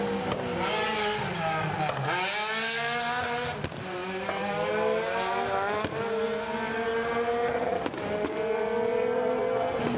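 Renault Clio race car engines slowing for a bend, then revving up through the gears with a rising pitch at each gear. A sharp crack comes at each shift, about every two seconds.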